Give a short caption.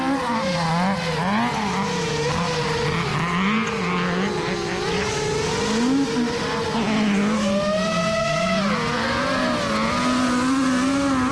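Loud, constant motor noise whose pitch rises and falls quickly and unevenly, with no let-up, as throttle is pushed on and off again and again.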